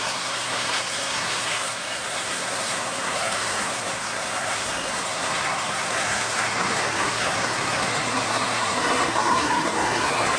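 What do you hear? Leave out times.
Silo-filling machinery running steadily: a John Deere 4430 six-cylinder diesel tractor driving a Case IH 600 forage blower, with chopped corn silage rushing through the blower pipe.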